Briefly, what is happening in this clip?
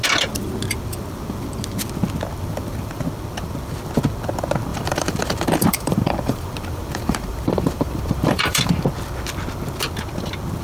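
Scattered clicks and knocks of hand tools and small metal parts being handled on a workbench: pliers working a hose clamp on the fuel outlet fitting of a plastic diesel heater fuel tank.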